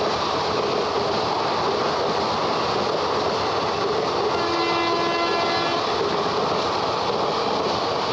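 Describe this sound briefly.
WAP-4 electric locomotive's horn sounding as the express approaches at speed.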